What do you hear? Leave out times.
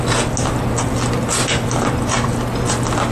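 Biting and chewing corn off the cob: a steady stream of small crisp clicks and crunches as kernels are bitten off.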